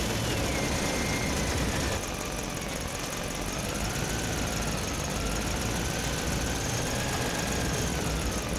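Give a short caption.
A motor running, its whine wavering up and down in pitch.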